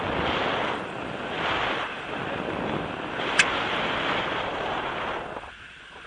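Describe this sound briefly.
Rushing air from a paraglider in flight buffeting the camera microphone, swelling and easing in gusts.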